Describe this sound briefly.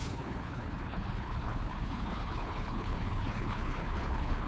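Street traffic.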